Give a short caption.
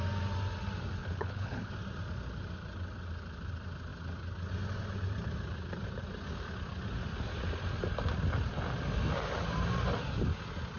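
Land Rover Defender's engine running at low revs as it crawls down a rocky, rutted lane.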